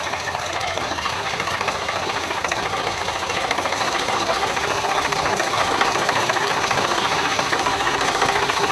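Compact farm tractor's engine running steadily, a close, even clatter with a fast low pulse.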